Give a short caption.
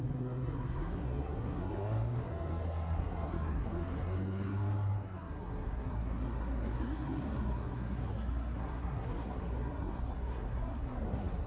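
Road traffic: diesel trucks and cars running and passing, with steady low engine hum and tyre noise.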